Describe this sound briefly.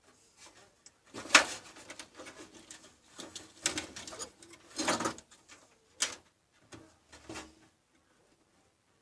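Handling noise inside an open desktop PC case: irregular clicks, knocks and rustles as parts and power-supply cables are worked by hand, with a few louder knocks.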